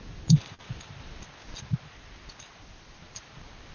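One sharp click or tap about half a second in, with a few faint ticks after it over quiet room tone.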